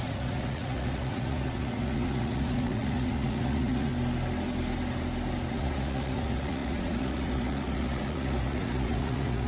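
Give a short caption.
Scania K320IA articulated bus engine running at low revs, heard from the driver's seat, its steady hum shifting up and down in pitch a few times as the bus creeps along.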